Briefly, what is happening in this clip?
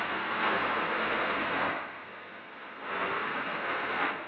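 Overhead crane lifting a steam locomotive in a works shop.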